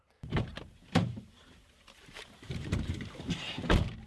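Clicks and thumps of a car's door and controls being handled from inside the cabin. There is a loud click about a second in, a low rumble in the middle, and another sharp click near the end.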